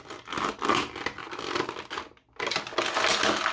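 Clear plastic packaging crinkling and crackling as an action figure is pried out of its tray. The crackling stops briefly a little past halfway, then resumes more busily.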